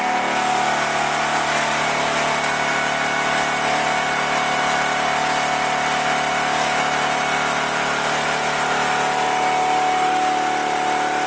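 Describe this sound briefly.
Homemade firewood processor's engine running steadily.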